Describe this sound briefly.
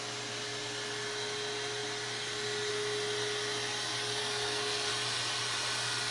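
Bench milling machine running with a steady whine over a constant hiss.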